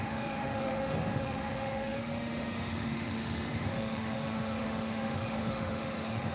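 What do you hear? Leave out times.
JCB 3DX Plus backhoe loader's diesel engine running steadily while the backhoe arm's hydraulics work, lifting and lowering a concrete pipe on a strap, with a steady whine in several pitches over the engine.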